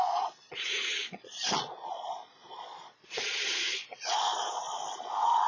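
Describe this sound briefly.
A man blowing up a large latex elephant figure balloon by mouth: a run of hard, wheezy breaths, each breath drawn in and pushed into the balloon's neck as separate puffs.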